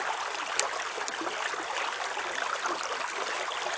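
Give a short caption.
Small stream running over a rock in shallow water: a steady rush of flowing water with many small bubbly pops and splashes.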